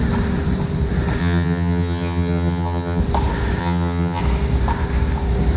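Soft taps of a small ball landing in the hands as it is tossed and caught, about two a second, over a steady low hum of the room.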